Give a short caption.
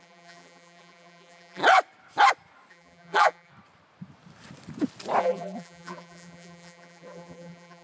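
Corgi barking.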